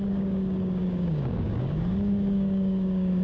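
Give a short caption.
On-board engine of a track-day vehicle at speed.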